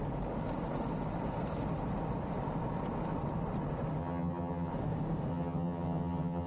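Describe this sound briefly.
Noise inside a car on the road: steady road and engine rumble with a faint steady whine.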